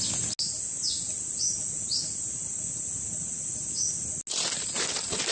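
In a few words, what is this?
dry leaves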